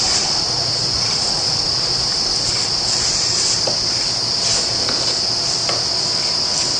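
Evening insect chorus: a steady, unbroken high-pitched trill, with a few faint soft ticks scattered through it.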